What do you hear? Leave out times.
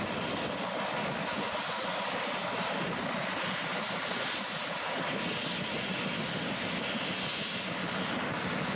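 Bell 205A-1 (civil UH-1H Huey) helicopter running on the ground with its rotors turning: a steady, rapid beat of the main rotor over the single turbine engine, with no change in pitch.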